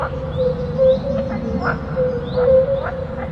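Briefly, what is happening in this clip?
Swamp ambience: frogs calling in a steady, low trilling chorus.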